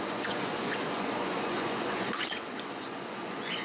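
Whey dripping and trickling back into a metal pot as a large mass of mozzarella curd is lifted out on a spoon, with one louder, sharper sound a little past halfway.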